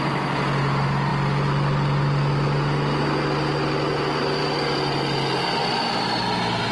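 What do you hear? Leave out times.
Heavy vehicle engine sounds, edited together in pieces.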